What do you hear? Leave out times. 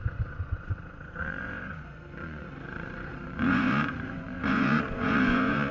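Yamaha YZ450F dirt bike's single-cylinder four-stroke engine revving hard under acceleration.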